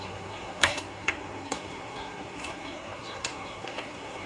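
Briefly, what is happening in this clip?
Sharp plastic clicks and taps from a toy fishing game.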